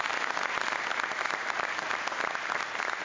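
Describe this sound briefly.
A crowd applauding.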